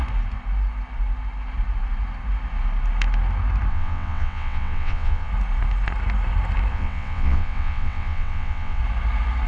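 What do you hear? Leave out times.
Wind rushing over the microphone of a camera on a moving follow car, with the car's steady road noise.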